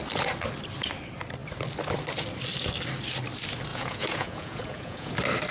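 Scattered clicks and knocks of tableware being handled, with a louder clack near the end as metal serving tongs are picked up.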